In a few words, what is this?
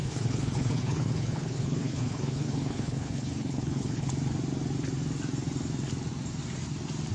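engine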